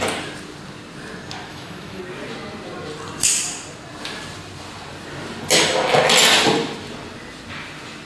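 Fiber optic stripping tool working on a cable: a sharp click about three and a half seconds in, then a longer scraping rush around six seconds as the jacket and coating are pulled off, with tools handled on the table.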